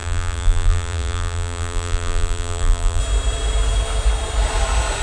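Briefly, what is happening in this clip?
Motor and propeller of an RC paramotor in flight, a hum whose pitch rises and falls with the throttle.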